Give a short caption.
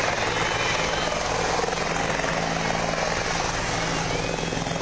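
Helicopter coming in to land, its rotors and engine running loud and steady with no let-up.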